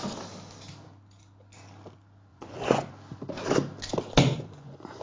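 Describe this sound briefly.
Plastic shrink-wrap being torn and peeled off sealed cardboard trading-card boxes, crinkling and crackling in irregular bursts with a few short pauses.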